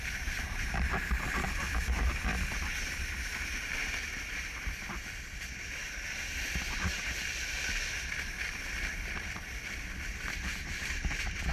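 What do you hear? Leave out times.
Snow hissing and scraping under a rider sliding downhill, with wind buffeting the camera microphone, swelling and easing as the rider turns.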